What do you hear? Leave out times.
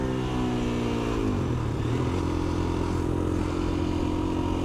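Husqvarna FE 350 single-cylinder four-stroke enduro engine under way, its pitch rising and falling as the rider works the throttle and gears.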